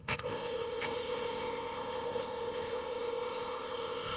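KitchenAid electric hand mixer switched on with a click, its motor starting at once and then running at a steady whine while the twin beaters mix batter in a plastic bowl. A second short click comes about a second in.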